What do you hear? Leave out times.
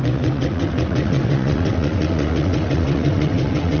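Super modified four-wheel-drive pulling truck's engine at full throttle on a pull.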